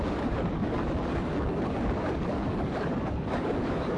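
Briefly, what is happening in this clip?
Steady low rumble of wind on the microphone and road noise from a motorcycle travelling along a paved road.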